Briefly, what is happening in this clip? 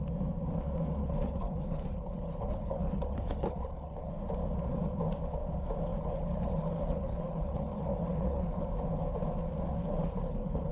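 Wind rushing over the microphone and bicycle tyres rumbling over rough ground during a fast off-road bicycle race, steady and loud.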